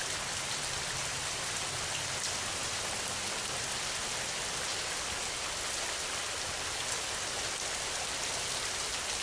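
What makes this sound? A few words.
rain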